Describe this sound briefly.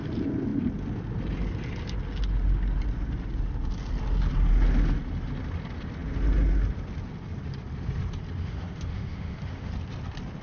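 Automatic tunnel car wash heard from inside the car: rotating brushes scrubbing and water spraying over the windscreen and body, a steady rain-like noise.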